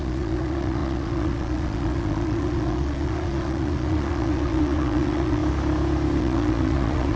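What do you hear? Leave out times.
D-Motor LF26 flat-four aircraft engine running steadily, spinning its propeller.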